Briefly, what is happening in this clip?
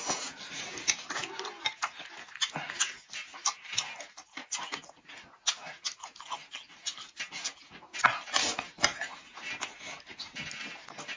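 Close-miked eating: a man chewing and slurping spoonfuls of rice, frozen tofu and dried chillies in broth, with many wet mouth clicks.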